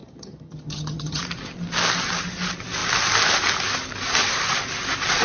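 Thin plastic carrier bag crinkling as it is scrunched and handled, starting about two seconds in and going on in quick, irregular crackles.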